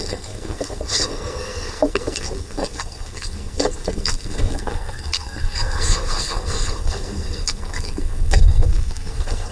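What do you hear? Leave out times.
Close-miked eating: wet chewing and lip-smacking on braised pig head meat and rice, with many small clicks and crackles as fingers work the food on the plate.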